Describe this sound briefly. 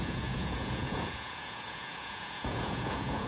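Jet funny car's jet engine running in place with a steady high whine, its afterburner lit again and again.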